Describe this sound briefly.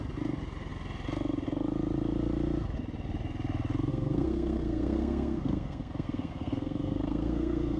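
Off-road dirt bike engine riding a tight woodland trail, the revs rising and falling over and over as the throttle is opened and closed between turns, with occasional knocks from the bike over the rough ground.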